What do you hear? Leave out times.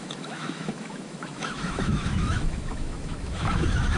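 Water and wind noise around a fishing kayak at sea.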